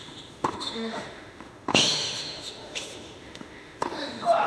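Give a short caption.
Tennis rally.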